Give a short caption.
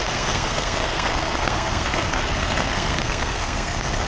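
Heavy rain falling steadily.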